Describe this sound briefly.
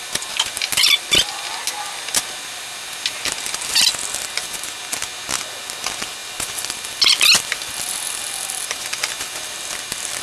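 Plastic squeeze bottles and plastic cups being handled on a steel workbench: scattered clicks, taps and knocks as bottles are picked up, squeezed and set down.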